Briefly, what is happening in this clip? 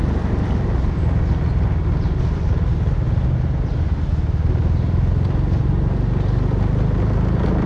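Small motorcycle engine running steadily under way, its note shifting a little with speed, mixed with wind noise on the microphone.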